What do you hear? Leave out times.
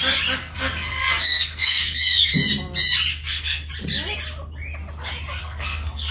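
Birds in an aviary squawking and chirping in clusters of short, quickly repeated high calls, over a steady low hum.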